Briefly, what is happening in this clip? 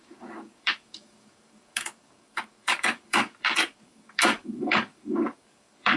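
Small magnetic metal balls clicking and rattling as hands press, pull and snap them together, in bursts of rapid clicks with silent gaps between.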